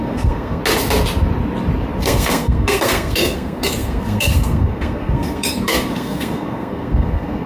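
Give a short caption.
Metal spoons and chopsticks clinking and scraping against a stainless steel bowl of bibimbap as it is stirred and scooped: a scattered run of sharp, lightly ringing clinks.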